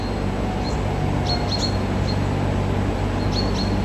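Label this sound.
bird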